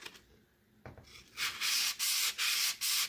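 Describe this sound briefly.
Sandpaper rubbed by hand over a wooden bowl to take off old varnish.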